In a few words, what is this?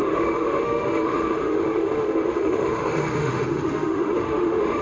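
motorcycle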